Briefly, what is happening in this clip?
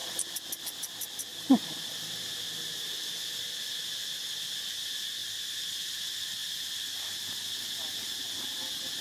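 Steady insect chorus, a continuous high buzz.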